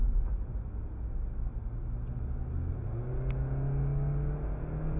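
Car engine and tyre road noise heard from inside the cabin. From about two and a half seconds in, an engine note rises steadily as the car picks up speed again after slowing hard.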